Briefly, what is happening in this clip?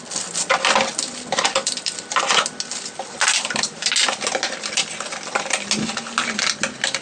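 Cardboard and paper packaging handled by hand: scattered light knocks, scrapes and rustles as parts are lifted out of a moulded pulp tray and box.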